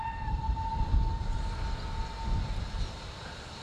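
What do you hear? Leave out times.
Steam locomotive whistle.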